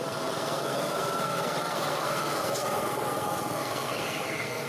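A distant engine hum that swells and then fades, with a whine that falls in pitch near the end.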